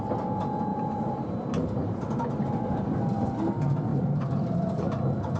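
Nagasaki Electric Tramway 3000-series streetcar running along street track, heard from inside the car: a steady rumble with scattered clicks and rattles, and a steady whine in the first second and a half.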